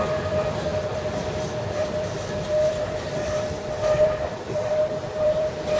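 Tram passing close by on its rails: a rolling rumble with a steady single tone held over it.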